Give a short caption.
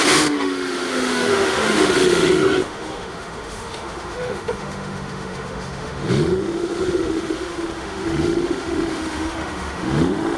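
Aston Martin V12 revved while parked.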